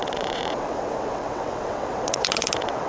Hures-la-Parade, France - Firs
Into the wind, the firs trunks are cracking up.